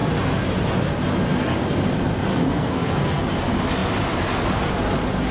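Heavy scrapyard machinery, a hydraulic scrap metal shear and its material-handler crane, running steadily with a deep, even engine and hydraulic pump hum. A light metallic knock comes near the start and another near the end.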